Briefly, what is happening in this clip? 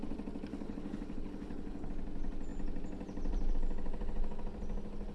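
Golf cart running steadily as it tows a wheeled chicken coop across grass.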